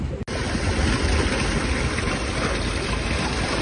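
Sea surf washing over a rocky shore: a steady rush of water noise with a deep rumble underneath, starting abruptly about half a second in.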